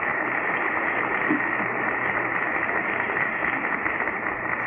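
Congregation applauding, a dense, even clatter heard through a muffled, narrow-band sermon recording, beginning to die down near the end.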